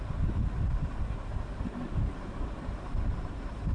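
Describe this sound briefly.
An uneven low rumble of background noise heard through a video call's microphone, with three sharp clicks.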